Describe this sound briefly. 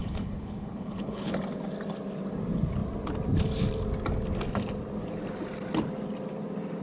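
Wind buffeting the microphone and water against a bass boat's hull, a rumble that comes and goes in gusts. Scattered knocks and clicks come from gear being handled on the deck.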